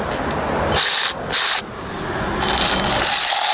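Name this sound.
chainsaw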